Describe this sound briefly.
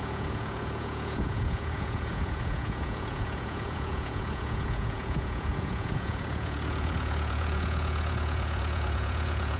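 Old tractor's engine running steadily under load as it pulls a crimper-roller through standing rye, heard from the driver's seat close to the exhaust stack. Occasional short knocks sound over the engine.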